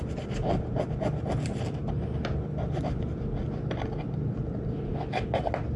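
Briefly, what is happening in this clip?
Dry, brittle paper and cardboard scratching and crackling in scattered short bursts as an old build sheet is scraped and peeled off its glued cardboard backing. A steady low hum runs underneath.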